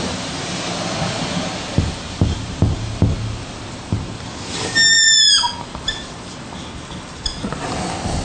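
A dry-erase marker on a whiteboard makes a few short taps as dashes are drawn. About four and a half seconds in comes a loud, high-pitched squeak lasting about half a second as a stroke is drawn across the board.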